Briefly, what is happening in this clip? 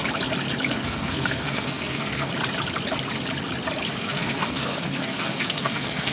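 Small ornamental stone waterfall trickling steadily down its rock steps into a garden koi pond.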